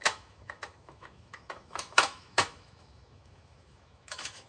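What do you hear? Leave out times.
Metallic clicks and clacks from handling a 16-inch POF .300 Blackout AR-pattern rifle's action and magazine: a run of short, sharp snaps.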